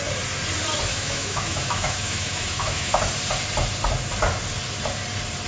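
Food sizzling in a frying pan while being stirred with a spatula, with a steady hiss and a scattering of short scrapes and taps of the utensil against the pan from about one and a half seconds in.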